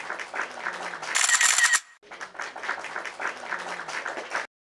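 A small group clapping hands in applause, with a short, louder burst of noise about one and a half seconds in; the clapping cuts off suddenly near the end.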